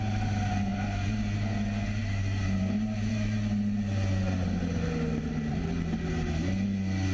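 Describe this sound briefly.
Classic racing motorcycle engines. First a bike runs through the paddock.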